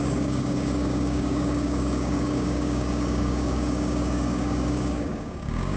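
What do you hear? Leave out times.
JCB 3DX Eco Xpert backhoe loader's diesel engine running hard under digging load, its pitch dropping briefly several times and climbing back up each time, with a steady high whine above it.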